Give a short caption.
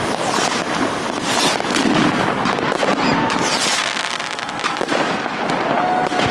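Dense barrage of fireworks going off all at once: countless bangs and crackles overlapping into a steady, unbroken din.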